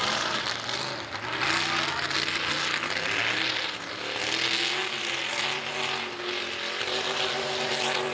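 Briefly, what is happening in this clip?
Mega mud truck engines running hard on open headers, the pitch climbing and falling again and again as the throttle is worked.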